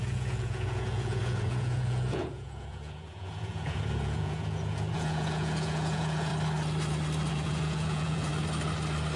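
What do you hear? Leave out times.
A diesel dump truck's engine runs steadily while the loaded bed tips its soil, its pitch shifting a few times.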